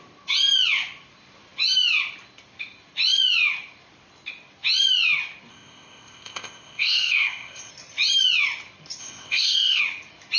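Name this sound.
cat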